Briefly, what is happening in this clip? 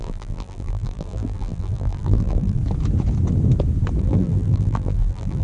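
Horses walking on a dirt trail, their hooves clip-clopping unevenly, heard from the back of one of the horses. Under the hooves runs a steady low rumble, with many small irregular clicks.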